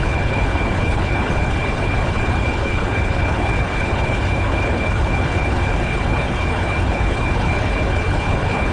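Steady cabin noise inside the NASA 905 Boeing 747 Shuttle Carrier Aircraft: an unbroken low rumble with a constant high-pitched whine over it.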